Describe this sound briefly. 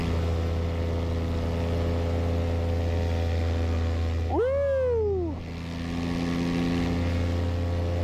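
Paramotor engine and propeller running steadily in flight, a constant droning note.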